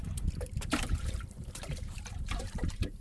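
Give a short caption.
Water trickling and dripping with small, irregular splashes over a steady low rumble, as wet fish are handled in a fish trap aboard a boat.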